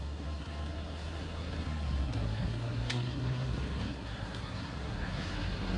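A motor vehicle's engine running with a steady low hum, over a haze of traffic noise; one sharp click about two and a half seconds in.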